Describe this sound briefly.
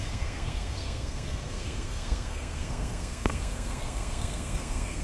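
Outdoor park ambience: scattered short, high bird chirps over a steady low rumble.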